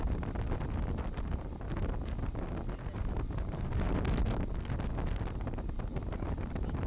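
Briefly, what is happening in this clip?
Wind buffeting the microphone of a rear-facing camera mounted on a moving road bike, a steady, loud noise heaviest at the low end, with a few faint clicks.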